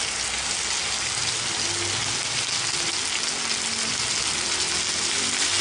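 Raw chicken pieces sizzling in a pan of onions and whole spices frying in hot fat: a steady sizzle with fine crackling throughout.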